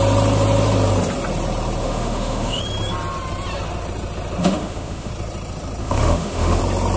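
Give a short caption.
JCB 3DX backhoe loader's diesel engine running as the machine works, its note rising and dropping several times as the load changes, with a few sharp knocks in the later part.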